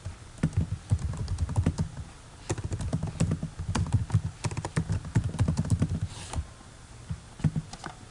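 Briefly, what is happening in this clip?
Typing on a computer keyboard.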